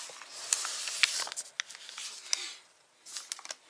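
Soft rustling handling noise with a few sharp light clicks, dying down about three seconds in before a few more small clicks.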